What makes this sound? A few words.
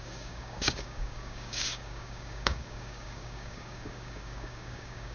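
clicks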